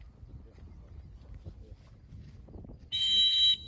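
A dog-training whistle blown once, a short shrill blast about three seconds in: the single-blast sit whistle that stops a retriever running a blind. Low wind rumble underneath.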